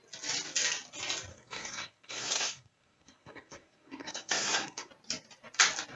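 Hockey trading cards being handled, giving a string of short, dry rustling slides of card stock with brief pauses between them.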